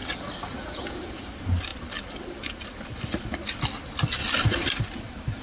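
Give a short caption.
Tomato vines and leaves rustling in several short bursts, with scattered sharp clicks and light knocks as tomatoes are picked or cut from the stems and dropped into a woven bamboo basket.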